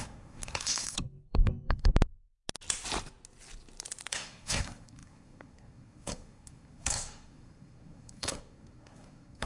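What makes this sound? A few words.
slime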